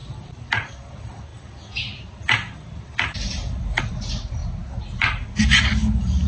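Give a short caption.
Kitchen knife cutting boiled eggs on a plastic cutting board.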